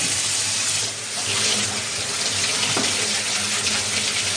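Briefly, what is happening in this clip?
Tap water running steadily into a stainless steel sink and splashing over a pig's ear and head meat as they are rinsed and rubbed clean by hand.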